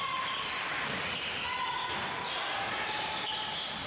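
Basketball being dribbled on a hardwood court during play, with short sneaker squeaks and voices in the gym.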